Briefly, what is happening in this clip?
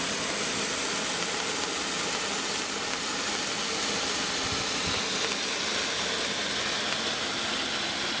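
Four 12 cm cake fountains burning together: a steady spraying hiss that slowly sinks in pitch.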